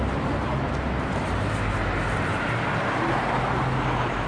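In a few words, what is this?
road traffic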